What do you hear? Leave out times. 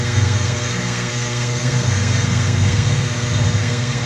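A steady low machine hum with a few faint, short high chirps.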